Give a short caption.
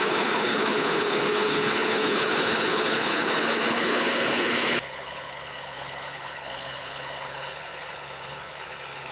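Claas Jaguar forage harvester chopping maize, a loud dense machine sound with a steady hum.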